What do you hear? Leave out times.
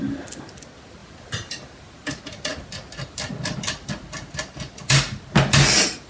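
Precision screwdriver driving a small screw into a laptop's cooling-fan mount: light metal and plastic clicks and ticks.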